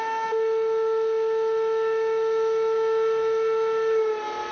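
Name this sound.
hydraulic press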